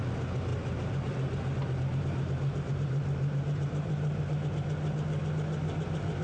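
Pro stock diesel pulling truck's engine running steadily at the start line, its pitch edging up a little about halfway through.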